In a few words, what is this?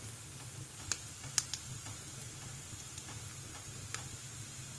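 wood fire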